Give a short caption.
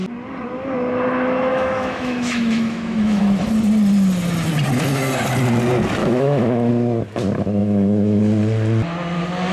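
Turbocharged four-cylinder rally cars, a Hyundai i20 and a Citroën C3, driven flat out past the camera one after another. The engines hold high revs, with quick dips and climbs in pitch at gear changes and lifts, and the sound breaks off abruptly several times between passes.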